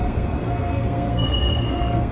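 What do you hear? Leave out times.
Gakunan Railway electric train running, heard from inside the carriage.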